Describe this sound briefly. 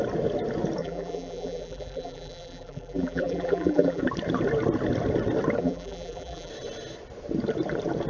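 A scuba diver breathing through a regulator, heard underwater: a hissing inhale.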